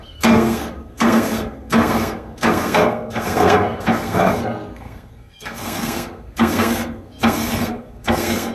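Rhythmic back-and-forth scraping on the smoker's metal cooking grate, a little more than one stroke a second with a brief pause midway.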